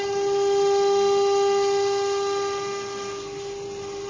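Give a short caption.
CNC router spindle running with a steady high whine while its V-bit carves grooves into a wooden door panel. Over it, the cutting noise rises and falls as the bit works along the pattern.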